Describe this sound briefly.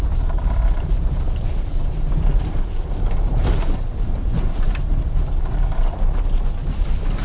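Steady low rumble inside a Skoda Kodiaq SUV's cabin as it drives over a rough dirt track: tyre and suspension noise over the engine.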